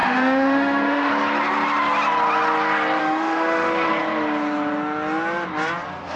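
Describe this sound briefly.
Drift cars sliding one after another, their engines revving hard with the pitch rising and falling as the throttle is worked, over screeching tyres. The sound changes abruptly a few times as one car gives way to the next.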